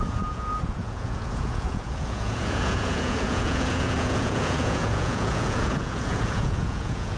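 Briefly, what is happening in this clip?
Chevrolet Kodiak 5500 service truck's engine running as it manoeuvres.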